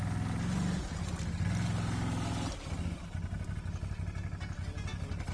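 ATV engine running under load. Its revs climb about half a second in and drop back sharply about two and a half seconds in, then it runs steadily.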